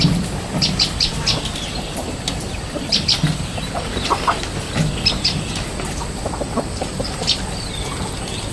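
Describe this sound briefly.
Farmyard poultry calling.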